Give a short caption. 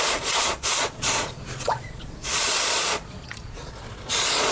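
Hot steel billhook blade being quenched in a water trough, sizzling and splashing in repeated bursts as it is plunged and lifted.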